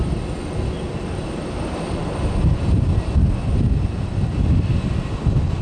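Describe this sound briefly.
The Airbus A330-900's Rolls-Royce Trent 7000 turbofans at takeoff-climb power as the airliner climbs away.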